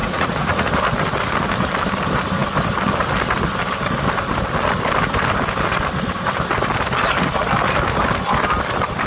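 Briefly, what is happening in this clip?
Wind buffeting a phone's microphone on a moving motorboat: a steady, gusting rush, with the low running noise of the boat underneath.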